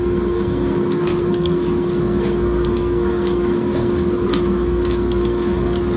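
A person chewing a bite of chocolate-coated protein bar, heard as scattered faint small clicks and crunches over a steady low hum.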